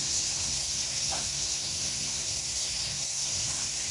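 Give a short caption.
Squid and mushroom skewers sizzling on a hot flat-top griddle: a steady hiss, with faint voices in the background.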